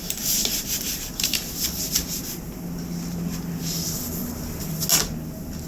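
Hands rubbing and rustling tree-bark fibre threads while weaving on a traditional Ainu backstrap loom, with one sharp knock a little after four and a half seconds in.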